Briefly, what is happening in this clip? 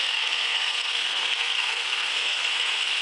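Homemade engine-driven bandsaw sawmill cutting through a log: the blade runs steadily in the wood over the steady running of the mill's small engine under load.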